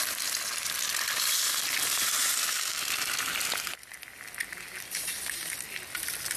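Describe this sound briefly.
Eggs sizzling as they fry in a soldier's mess-tin frying pan over campfire coals, a steady hiss with many small pops.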